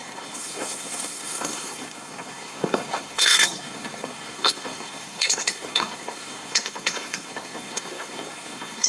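Metal pan and utensils being handled, clinking and knocking: one sharp ringing clink about three seconds in is the loudest, followed by scattered lighter clicks.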